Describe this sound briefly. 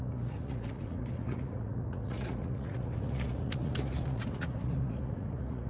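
Steady low hum of a parked car's idling engine and air conditioning, with the sounds of someone eating French fries.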